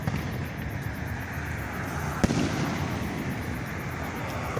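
Aerial fireworks shells bursting, with a sharp bang about halfway through and another near the end, over a steady rumble between the bursts.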